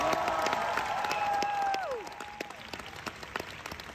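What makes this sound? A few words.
audience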